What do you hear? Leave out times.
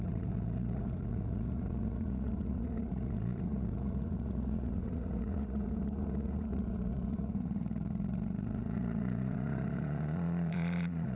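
Yamaha XT 600 air-cooled single-cylinder four-stroke engine running under way, its note falling and rising with throttle and gear changes, with sharp drops in revs several times. Wind and road noise lie under it.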